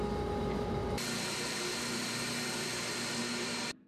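Bandsaw running steadily: a loud, even machine noise with a faint steady tone. Its character changes abruptly about half a second in, and it cuts off sharply near the end.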